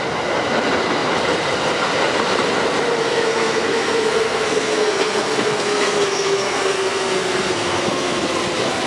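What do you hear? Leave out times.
Ten-car Kintetsu electric train of 8400 and 1233 series cars running close past at a station approach. The wheels rumble on the rails under a motor whine that falls in pitch as the train slows, going loud suddenly as the front reaches the spot.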